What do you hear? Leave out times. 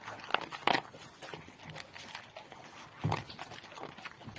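A dog eating greedily from a bowl: irregular chewing, smacking and crunching, with sharper smacks in clusters.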